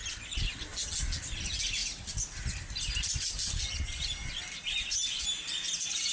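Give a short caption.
A flock of budgerigars chirping and chattering continuously.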